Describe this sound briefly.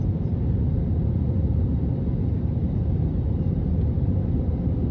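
Steady cabin noise of an Airbus A320neo on approach with flaps extended: the engines and airflow make a continuous low rumble with a faint steady hum, heard from a seat over the wing.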